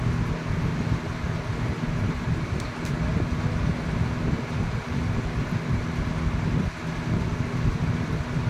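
Steady low rumble with a constant low hum underneath.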